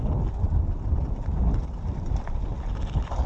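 Wind buffeting the microphone of a camera on a mountain bike, a loud uneven low rumble, with tyre noise and the odd knock as the bike rolls over a rough dirt track.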